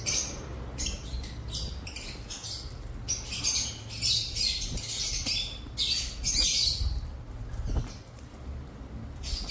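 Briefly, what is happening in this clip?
A flock of Fischer's and masked lovebirds chattering.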